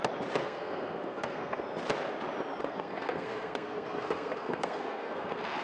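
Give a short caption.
Massed fireworks going off all over a town.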